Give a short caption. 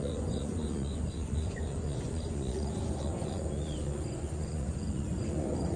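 Insects chirring steadily.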